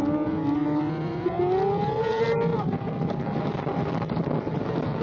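BMW S1000RR superbike's inline-four engine, revs climbing steadily for about three seconds, then falling abruptly and running on at a lower, steady pitch.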